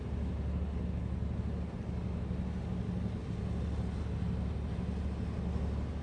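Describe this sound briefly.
Low, steady drone of marine diesel engines from a container ship and its tugboat moving slowly through the harbour, with some wind noise on the microphone.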